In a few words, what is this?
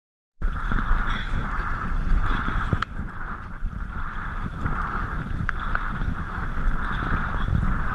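river rapids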